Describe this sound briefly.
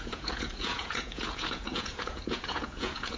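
Close-miked eating of a pork shashlik rolled in flatbread.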